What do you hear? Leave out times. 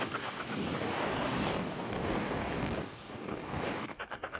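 Wind buffeting a camera microphone during a parachute descent under an open canopy.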